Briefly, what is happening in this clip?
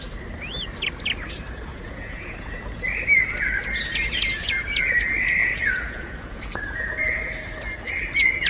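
Many small birds chirping and twittering at once, overlapping calls and short trills without pause.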